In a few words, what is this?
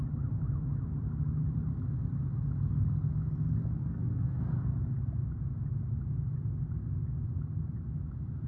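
police siren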